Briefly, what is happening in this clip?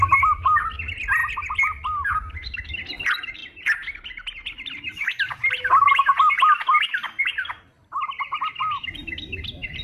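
Yellow-vented bulbuls (trucukan) calling: short, rapid chattering phrases repeated over and over.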